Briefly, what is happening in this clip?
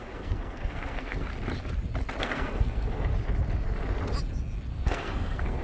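Mountain bike riding fast down a rough trail: a low wind rumble on the microphone grows as speed builds.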